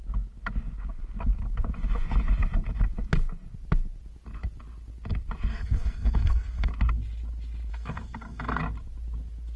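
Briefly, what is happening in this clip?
Handling noise close to the microphone: irregular rustling and clatter with a few sharp clicks.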